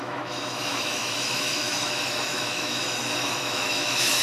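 Propane burning in and blowing out of a carbon fiber pulsejet engine, a steady rushing hiss, as compressed air is blown in to try to start it. A brighter hiss joins about four seconds in, as more air goes in.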